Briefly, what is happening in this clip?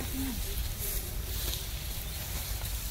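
Wind rumbling on the phone's microphone in an open field.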